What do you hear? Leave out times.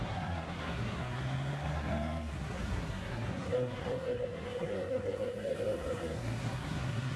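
Classic car engines pulling away and driving past one after another, each engine note rising as it accelerates.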